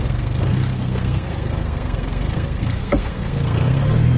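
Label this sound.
car engine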